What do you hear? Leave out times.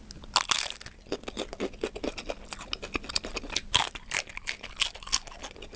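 Close-miked crunching and chewing of crispy fried samosas, a dense run of sharp crackling bites and chews, sped up to double speed.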